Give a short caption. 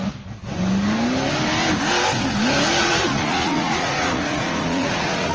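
V8 engine of a tube-chassis rock buggy revving hard on and off the throttle as it climbs a steep dirt hill, its pitch rising and falling again and again.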